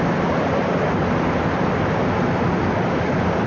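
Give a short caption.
Steady running noise of a rubber-tyred Montréal Métro train, heard from inside the passenger car as it travels.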